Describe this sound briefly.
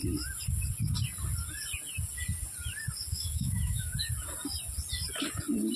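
Village birds: a rooster crowing, with small birds calling a short wavering phrase again and again.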